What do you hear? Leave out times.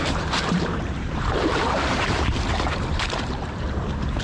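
Lake water washing and splashing at the shoreline, a continuous rush with several louder splashes.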